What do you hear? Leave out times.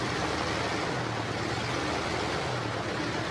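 Armstrong Siddeley Cheetah IX seven-cylinder radial aero engine running steadily on a test stand, driving its propeller.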